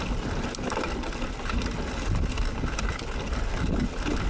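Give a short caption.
Mountain bike being ridden over rough ground.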